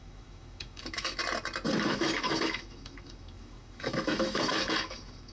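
Clattering and rattling of small objects being rummaged through, in two bursts: a longer one of about two seconds, then a shorter one about a second later.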